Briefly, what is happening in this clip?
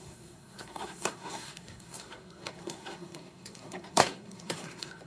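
Hands handling a plastic packaging tray, making scattered light taps and clicks.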